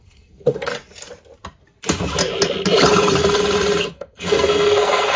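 DeWalt cordless drill running under load with a large bit, boring through the metal drain strainer of a kitchen sink. A steady motor whine runs for about two seconds, stops briefly, then starts again.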